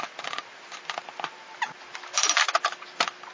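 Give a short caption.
Hand-tool and metal-part noise from dismantling a rusty small engine's pump housing: scattered clicks and knocks.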